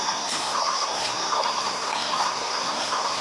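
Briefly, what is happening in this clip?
Forest ambience.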